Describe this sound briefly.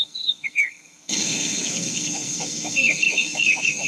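Wild birds calling faintly.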